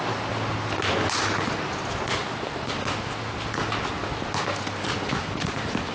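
Basketball dribbled on an outdoor asphalt court: irregular sharp bounces, about one to two a second, with the loudest about a second in, mixed with players' shoe scuffs. A faint, steady low hum runs underneath.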